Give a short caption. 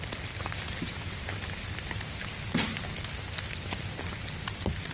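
Steady rain falling through the forest.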